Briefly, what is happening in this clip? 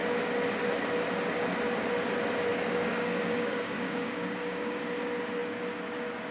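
The LS variable-frequency inverter and its cabinet cooling fans run under load while driving a 110 kW submersible pump, giving a steady rushing fan noise with a steady electrical whine.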